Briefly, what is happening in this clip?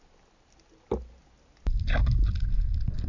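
Underwater sound: faint scattered ticks and crackles.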